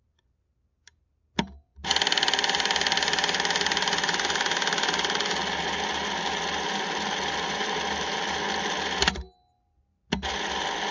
Super 8 camera SHORT burst filming
This is a Bell & Howell super 8 camera firing with the camera closed, covering the motor
cinema, film, film-projector, movie, oldschool, vintage